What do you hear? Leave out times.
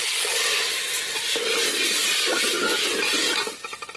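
Food sizzling in a pan while being stirred.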